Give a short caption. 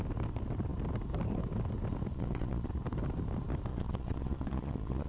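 Wind buffeting the microphone on a moving motorcycle: a loud, steady rush of noise with the engine's drone underneath.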